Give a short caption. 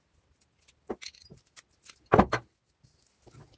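Loose metal parts of an old breast drill being handled on a workbench: light metallic clinks.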